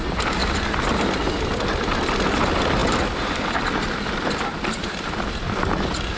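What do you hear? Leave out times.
Downhill mountain bike, a Scott Gambler, rolling fast down a dirt and gravel trail: steady tyre rumble on the ground with the chain and frame rattling and knocking over bumps, and a low wind rumble on the microphone.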